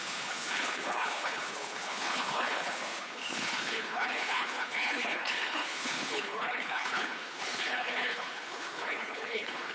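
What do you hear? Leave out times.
Ice hockey skates scraping and carving on rink ice, with sticks and pucks clacking, under indistinct voices in the rink.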